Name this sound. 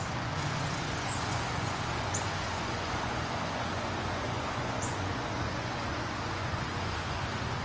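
songbird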